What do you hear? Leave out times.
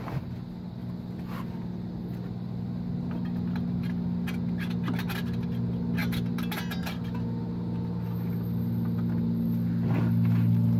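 Scattered metallic clinks and scrapes as drum brake shoes and their springs are handled and seated on the backing plate.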